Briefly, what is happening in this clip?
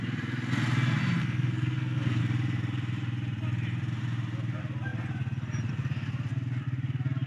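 An engine running steadily at a low, even pitch, its level swelling and easing slowly.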